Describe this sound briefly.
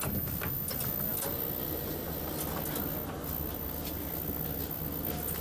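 Prague metro train heard from inside the car: a steady low rumble and hum.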